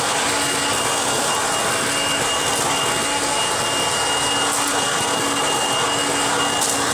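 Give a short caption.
Kaltmann Titanium 40V brushless cordless leaf vacuum-blower running in vacuum mode, a steady whine over a rush of air as it sucks up dry leaves from grass.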